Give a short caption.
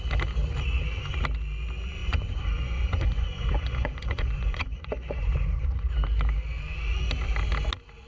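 Electric Traxxas Stampede 2WD RC monster truck driving on asphalt. The motor and gears whine, rising and falling in pitch as the throttle is worked. Under it runs a heavy low rumble from the tyres and chassis, with frequent small clicks and knocks.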